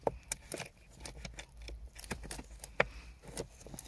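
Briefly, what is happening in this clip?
Hands working among the plastic parts under a car's dashboard.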